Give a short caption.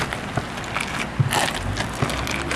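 Slime packed with small foam beads being stretched and squeezed by hand, giving faint, irregular crackles and clicks.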